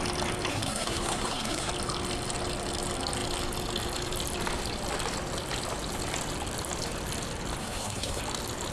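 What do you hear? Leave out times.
A steady stream of water running from a bamboo spout into a stone shrine hand-washing basin (temizuya) and splashing below. A faint steady hum sits underneath.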